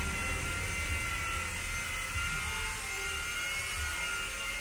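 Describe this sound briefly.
Small four-channel RC toy helicopter hovering on its altitude hold: a steady high electric motor and rotor whine.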